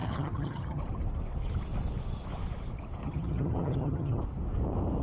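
Wind buffeting the microphone over choppy sea water splashing against a kayak's hull.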